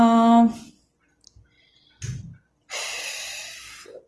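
A woman's drawn-out word trails off, then after a pause a short breath sound and a long exhale of about a second that slowly fades.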